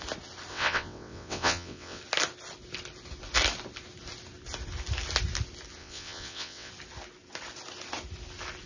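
Plastic bubble wrap being handled and pulled off a packed item, with irregular crinkling and sharp crackles, the loudest a little under three and a half seconds in.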